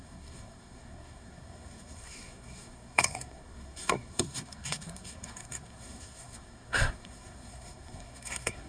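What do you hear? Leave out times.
Small fired clay pieces handled and set down on an adobe stove's clay hearth: a string of sharp clinks and knocks at uneven intervals.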